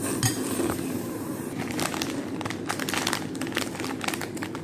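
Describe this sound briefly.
Mealtime eating sounds: metal forks clinking and scraping against ceramic bowls.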